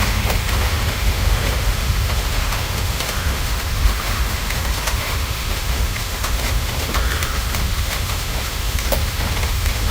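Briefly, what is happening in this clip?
Steady thunderstorm rain falling, with individual drops heard as many scattered small ticks.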